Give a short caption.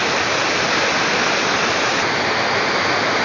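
Shypit waterfall: water pouring down a stepped rock cascade, a steady, loud rushing noise.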